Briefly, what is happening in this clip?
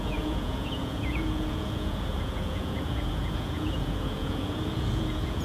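Small GEPRC CineLog25 cinewhoop drone's motors and propellers buzzing steadily in flight, with birds chirping over it.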